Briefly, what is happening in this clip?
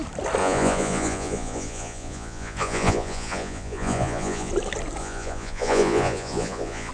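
Kayak paddle strokes in river water.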